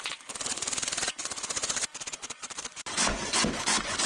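Peeled zucchini being grated by hand on the coarse side of a metal grater: a fast run of rasping strokes that gives way, about three seconds in, to slower, heavier separate strokes.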